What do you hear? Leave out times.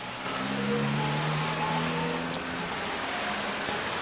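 Outdoor street noise.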